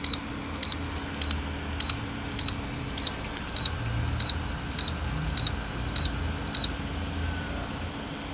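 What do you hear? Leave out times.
Samsung HD750LJ-series hard drive (HD753LJ, 750 GB, 7200 rpm) running with a steady hum and a faint high whine.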